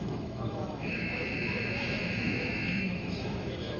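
Rink scoreboard buzzer sounding once, a steady, unwavering tone lasting about two seconds and starting about a second in, heard over the low echoing noise of the hall.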